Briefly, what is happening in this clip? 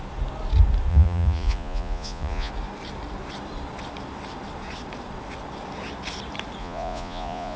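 A small carving knife slicing thin shavings from a green nectarine-wood fork: a run of short, crisp cutting clicks.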